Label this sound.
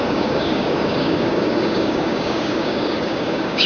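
bird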